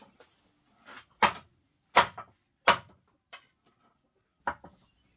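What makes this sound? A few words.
clinking impacts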